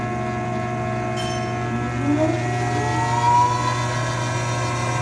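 Ransome 50P-A welding positioner's electric drive motor and gearing running steadily under power as the heavy table tilts, a hum with a whine on top. Partway through a second whine rises in pitch, with a couple of brief louder knocks.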